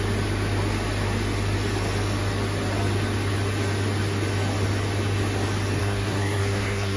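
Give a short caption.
Oscillating-knife CNC cutting machine running as it cuts fabric: a steady loud hum and whir of motors and air.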